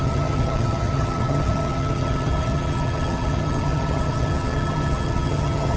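Helicopter in flight, heard inside the cabin: a steady loud drone of engine and rotor, with a constant high whine over a deep rumble.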